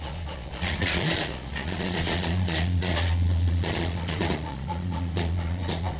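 A glass door opening with a loud knock about half a second in, with scattered footsteps and small knocks, then a low steady hum underneath.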